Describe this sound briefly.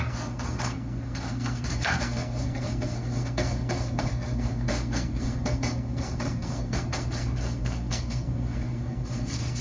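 Paintbrush working paint onto a stretched canvas: soft, irregular scratchy rubbing strokes.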